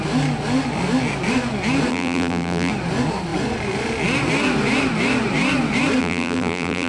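Small two-stroke gas engines of radio-controlled racing boats running, several at once, their pitch rising and falling in a steady wavering rhythm about twice a second.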